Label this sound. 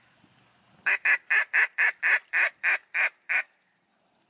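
duck call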